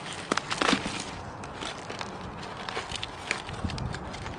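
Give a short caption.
Thin plastic nursery pot being cut with scissors and torn away from a root-bound plant, the flexible plastic crackling and snapping in irregular sharp bursts. Compost rustles as the rootball is worked loose.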